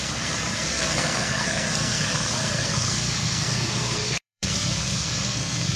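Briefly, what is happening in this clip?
Steady low background rumble.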